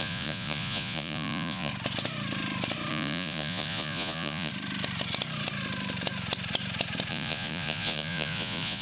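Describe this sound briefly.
Trials motorcycle engine running at low revs with throttle blips, the pitch rising and falling as the bike crawls over roots and up a steep dirt slope.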